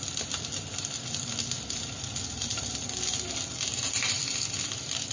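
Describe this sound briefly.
Hot oil sizzling and crackling softly in a frying pan as egg-filled eggplant halves are set down in it one by one.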